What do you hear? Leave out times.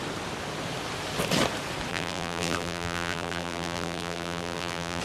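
Tarp fabric rustling and crackling in a few short bursts as the tarp is handled and a pole set up under it.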